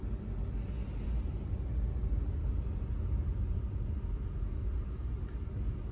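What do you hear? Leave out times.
Car driving on a road.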